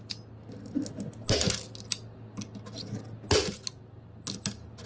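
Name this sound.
glass breaking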